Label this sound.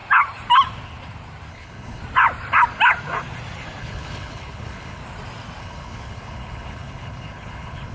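dog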